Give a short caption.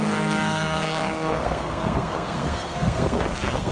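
Race car engines running at a speedway, their pitch drifting up and down as cars circle.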